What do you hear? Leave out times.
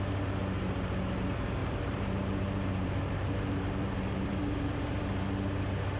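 2020 Hustler Fastrak 54-inch zero-turn mower running steadily while cutting grass, heard from the operator's seat. The engine and cutting deck make a loud, even hum.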